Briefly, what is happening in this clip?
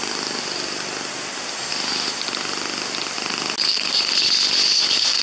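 Domestic cat purring steadily.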